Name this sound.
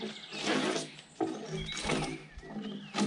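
drawknife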